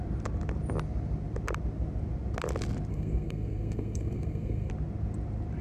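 Low, steady rumble of a car's engine and tyres heard from inside the cabin as it creeps along at walking pace, with a few sharp clicks about one and a half, two and a half and three and a half seconds in.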